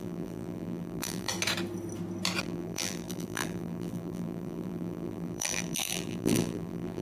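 Metal spoon clinking and scraping against a drinking glass as toasted rolled oats are spooned on top of yogurt. Scattered light clinks are followed by a few louder taps a little before the end.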